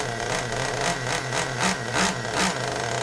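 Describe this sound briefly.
Traxxas Nitro 4-Tec's two-stroke nitro glow engine running on its first start.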